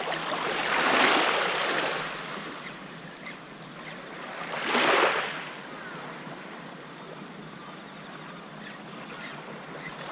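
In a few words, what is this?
waves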